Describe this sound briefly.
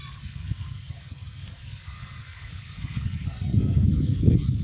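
Outdoor ambience.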